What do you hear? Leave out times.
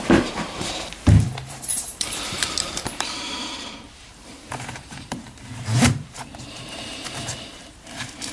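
Handling sounds of putting on a lace-up shoe and moving about a room: soft rustling with several scattered knocks and thumps.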